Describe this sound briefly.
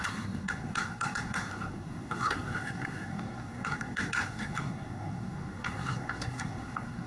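Hard plastic building-block toy pieces clicking and knocking as they are handled and fitted together, in small clusters of sharp clicks with pauses between.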